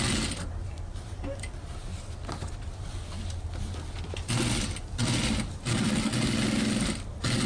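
Industrial single-needle lockstitch sewing machine stitching through six layers of denim in short runs. One run ends about half a second in, and after a pause of about four seconds come four quick runs, one after another.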